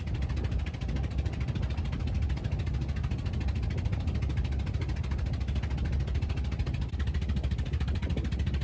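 Outrigger fishing boat's engine running steadily under way, loud and close, with a fast, even pulsing beat.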